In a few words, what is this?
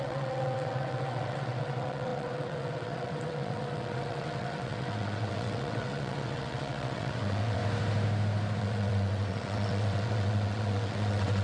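diesel locomotive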